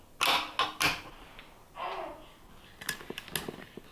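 Rocker light switches on a wall plate flicked with sharp clicks, three in the first second, then two clicks of a power strip's rocker switch a little after three seconds in. They are switches tried during a power outage, with nothing coming on.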